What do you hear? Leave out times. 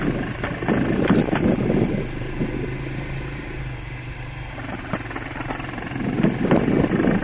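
Honda XR250 single-cylinder four-stroke trail bike running at a steady speed, with an even engine note and irregular crackling noise over it.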